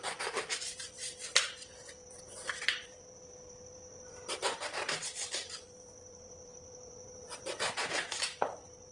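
Kitchen knife sawing through an eggplant on a wooden cutting board: four bouts of quick rasping strokes, one per slice, with gaps between, and a sharp tick of the blade on the board about one and a half seconds in and again near the end.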